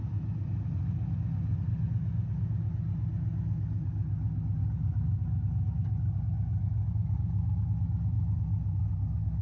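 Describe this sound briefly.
The supercharged 6.2-litre LSA V8 in a 1972 Chevrolet El Camino idling steadily, a deep, even sound that does not rev up or down.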